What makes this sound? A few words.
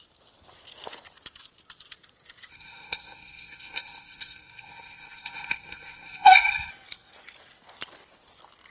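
air horn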